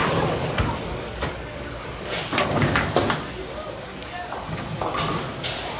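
Bowling alley din: scattered thuds and clatters of balls and pins from the lanes over a murmur of background voices, echoing in a large hall.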